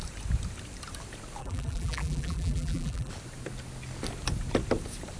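Wind rumbling on the microphone and gear being handled on a kayak, with a few sharp clicks and knocks, several close together near the end.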